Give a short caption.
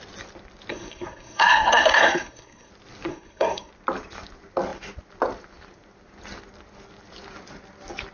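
Spatula scraping and knocking against a plate and a frying pan as fried prawns are pushed into thick masala and stirred.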